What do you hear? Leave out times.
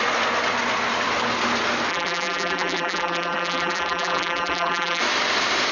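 K-Line O-gauge Alco diesel and army train running on three-rail track: a steady mechanical whir of the locomotive's motor and gearing mixed with the rattle of wheels on the rails.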